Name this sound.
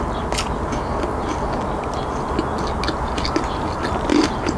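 chewing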